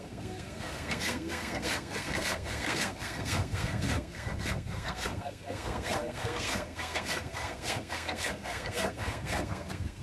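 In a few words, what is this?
hand saw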